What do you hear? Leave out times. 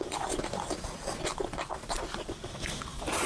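Close-miked mouth sounds of a person eating a soft jelly dessert from a spoon: wet chewing and smacking, with many small clicks.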